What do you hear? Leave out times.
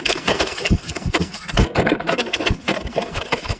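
Folding steel fire pit being unpacked and assembled by hand: a long string of metal clanks and clicks as the stainless base and steel fire bowl are set out, over rustling of the fabric bag and dry leaves and pine needles.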